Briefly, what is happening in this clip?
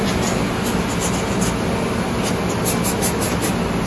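Cloth lint filter bags in a laundry dryer's filter cabinet rubbing and rustling as they are handled, with scattered light clicks. A steady low machinery hum runs underneath.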